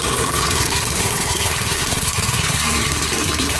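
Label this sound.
threshing machine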